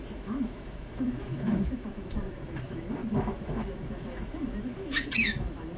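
A small pinscher going after a ball under a couch, with faint scuffles and a sharp, high double squeak near the end, the loudest sound.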